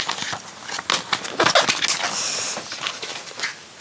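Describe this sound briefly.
Pages of a paperback graphic novel being turned and handled: faint paper rustles and soft clicks.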